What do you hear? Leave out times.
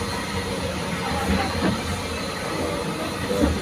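A steam-hauled passenger train rolling slowly.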